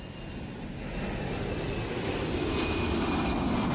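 Jet airliner's engines at takeoff thrust as the plane rotates and lifts off, a steady rushing noise that grows louder throughout, with a faint high whine on top.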